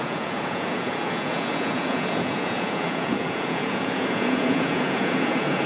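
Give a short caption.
Regional train of double-deck coaches hauled by a DB class 111 electric locomotive rolling past, wheels running on the rails, with a faint steady tone.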